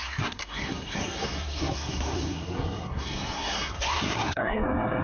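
Traxxas XRT electric RC monster truck tumbling after a jump: a hard crash impact about half a second in, then bangs and scrapes, with the brushless motor whining steadily as the wheels spin. Another loud impact comes near the end.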